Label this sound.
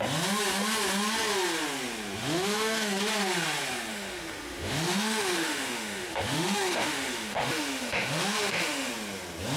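engine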